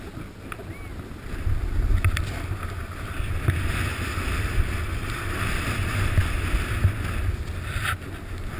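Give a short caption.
Snow hissing under a rider's board or skis while carving downhill in soft snow.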